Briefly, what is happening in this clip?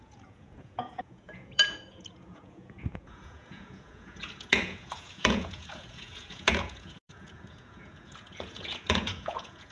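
Cornstarch slurry being stirred into a pan of soup with a metal spoon: liquid sloshing.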